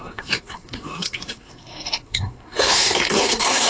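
Light clicks of chopsticks against takeout bowls, then, near the end, a loud slurp of jjamppong noodles lasting about a second.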